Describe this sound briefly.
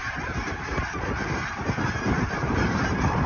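A large flock of waterfowl calling in flight overhead: a dense, continuous chorus of many overlapping honking calls, over a low rumble.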